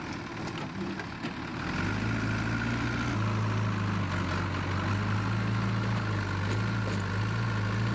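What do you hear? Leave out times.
Diesel engine of a JCB 3DX backhoe loader running under load as the front bucket pushes soil. The revs rise and fall.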